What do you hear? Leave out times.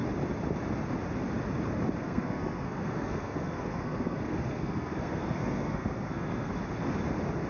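Steady wind and road noise from a car driving along, with wind rushing over the microphone.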